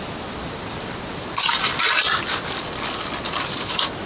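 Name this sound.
insects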